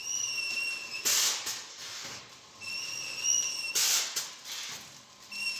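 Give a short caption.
Automatic powder packing machine with an auger filler cycling steadily.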